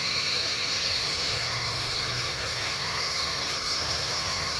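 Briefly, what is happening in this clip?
Chevrolet Astra 1.8-litre eight-valve four-cylinder petrol engine idling steadily, recorded close at the open engine bay.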